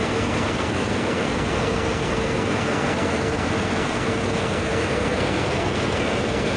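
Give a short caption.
Tugboat's diesel engine running steadily while towing a coal barge, heard on deck as a constant mechanical rumble with water noise.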